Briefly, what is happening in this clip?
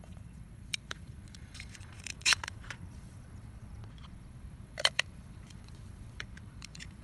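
Velcro on plastic toy fruits and vegetables ripping apart as they are cut with a toy knife: a scatter of short tearing rips at irregular intervals, with light handling of the plastic pieces in between.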